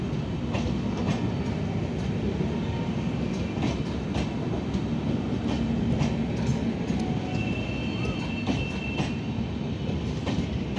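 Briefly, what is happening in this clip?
Passenger coaches of an express train rolling past with a steady rumble, the wheels clicking over rail joints.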